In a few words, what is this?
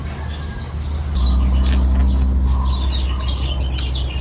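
birds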